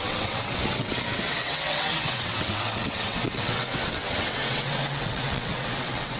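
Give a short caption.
Motorcycle engine revving up as the bike pulls away.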